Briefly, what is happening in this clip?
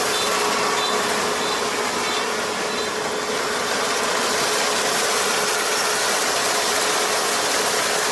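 Four-row rice combine harvester running under load as it cuts lodged rice.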